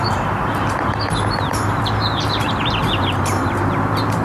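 Small birds chirping repeatedly in short high notes over a steady background rush and low hum, with a quick run of four or five louder, lower-pitched calls about a second in.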